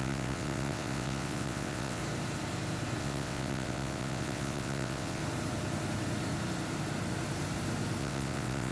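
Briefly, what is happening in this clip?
Heavy machinery running steadily and loudly: a constant low hum under a dense hiss, with no break or change in speed.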